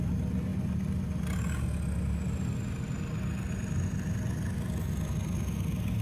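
A vehicle engine running steadily, with a thin high whine that rises about one and a half seconds in and then slowly sinks.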